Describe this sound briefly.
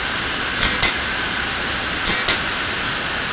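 Failing IDE hard disk drive clicking.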